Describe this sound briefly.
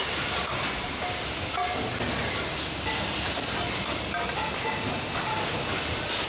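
Factory floor noise in a stainless steel bottle plant: a steady hiss of running machinery with frequent sharp metallic clicks and clanks.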